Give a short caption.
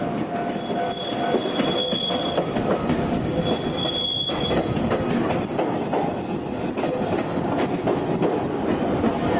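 JR Kyushu 817 series electric train rolling slowly past over a level crossing, its wheels clattering over the rail joints.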